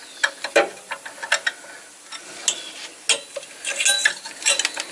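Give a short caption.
Irregular metallic clicks and clinks of a hand wrench working an 11/16 bolt loose on a truck's belt tensioner. The clicks come in uneven clusters, a few strong ones standing out.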